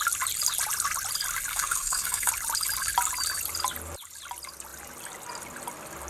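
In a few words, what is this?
water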